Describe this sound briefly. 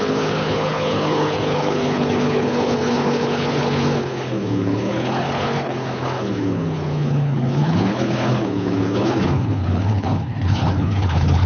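Engine of a lifted 1971 Ford pickup mega truck at full throttle under load, hauling a pulling sled: the pitch climbs.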